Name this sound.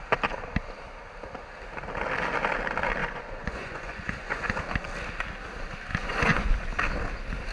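skateboard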